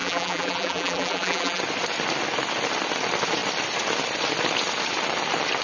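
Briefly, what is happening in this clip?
Heavy tropical rain falling steadily on leaves and wet ground, a dense, even hiss of rain.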